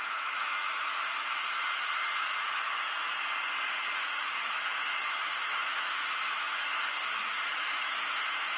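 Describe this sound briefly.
Handheld hair dryer running steadily, a constant rush of air with a thin whine, blowing hot air onto a metal motorcycle fuel tank to heat a dent.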